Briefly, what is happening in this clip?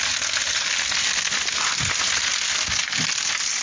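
Large wooden bonfire burning, a steady dense crackling and hissing of the flames.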